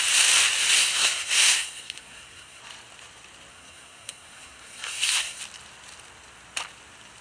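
A loud rushing noise for about two seconds at the start, then quiet outdoor air. Later a match is struck on its box with a short scratch, and a sharp click comes near the end.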